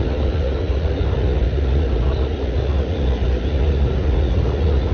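Steady outdoor rumble, like wind buffeting the microphone, with a lighter hiss over it.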